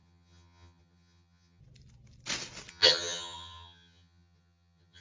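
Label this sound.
impact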